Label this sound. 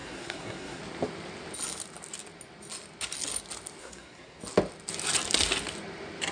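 kitchen utensils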